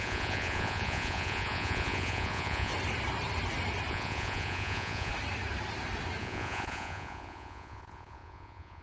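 Passenger train coaches rushing past close by at speed: a loud, steady rumble and rush of wheels on rail that dies away about six and a half seconds in.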